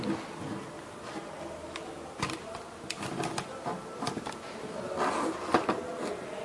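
Irregular light clicks and taps of thin laser-cut wooden parts of a small robot chassis being handled and pressed together, busiest from about two and a half to five and a half seconds in.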